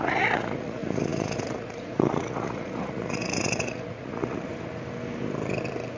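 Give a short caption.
Long-haired tortoiseshell cat purring steadily while being stroked.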